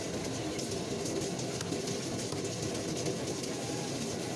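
A steady, loud mechanical rumble with a clattering texture that runs without a break.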